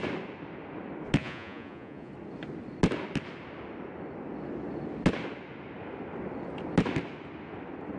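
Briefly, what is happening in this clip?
Heavyweight Ariel Gold 500-gram 16-shot firework cake firing.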